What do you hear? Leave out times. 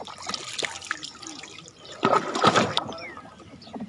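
Water splashing and trickling around a raft of banana-tree trunks.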